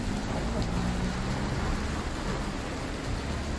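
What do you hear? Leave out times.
Heavy rain falling steadily, a continuous hiss of drops on wet pavement.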